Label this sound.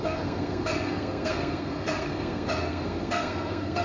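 hammer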